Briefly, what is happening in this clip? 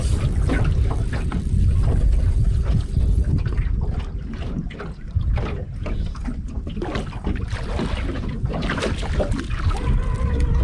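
Wind buffeting the microphone and water lapping at a small aluminium boat, with scattered light clicks and knocks.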